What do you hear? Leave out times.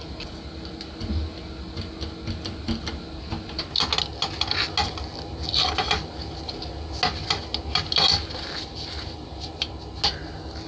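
Metal tools clicking, tapping and scraping against the rusty metal barrel and frame of an old Buntline revolver as it is pried apart.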